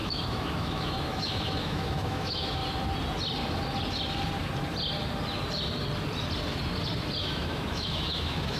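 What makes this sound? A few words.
bird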